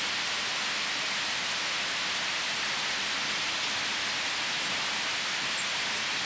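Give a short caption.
Heavy rain pouring steadily, a dense even hiss, with a few brief high chirps from birds now and then.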